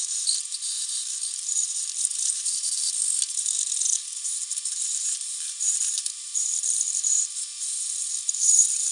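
Sandpaper and a sanding sponge rubbed by hand over a cherry saw handle. The sound is a thin, hissy scratching in short, uneven strokes.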